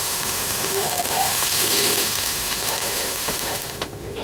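Sliced mushrooms and onions sizzling in a frying pan. The sizzle drops away about four seconds in.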